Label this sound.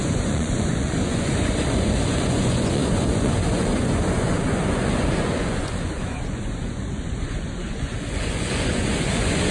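ocean waves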